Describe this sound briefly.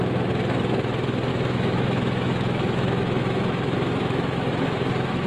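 Engine-driven corn sheller running steadily while shelling corn, a constant machine drone that does not change.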